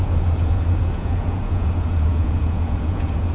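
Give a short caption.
Modern low-floor tram running, heard from inside the passenger car.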